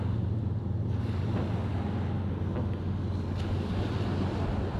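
Wind buffeting the microphone in a steady low rumble, with surf washing on the shore behind it.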